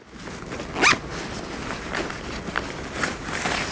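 Backpack zipper being pulled: one loud rasping zip about a second in, then several shorter ones as the bag is handled.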